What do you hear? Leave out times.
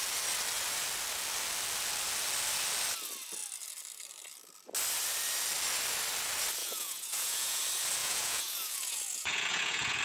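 Angle grinder with a cutting disc cutting through the rusted sheet-steel rocker panel, a steady hissing screech in three runs.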